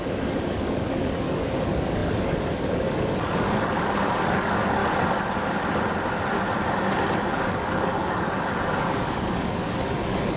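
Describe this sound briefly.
Automatic car wash dryer blowers running, heard from inside the car.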